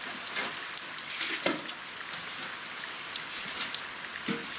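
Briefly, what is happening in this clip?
Heavy rain pouring down, a steady dense hiss with scattered sharper drop impacts.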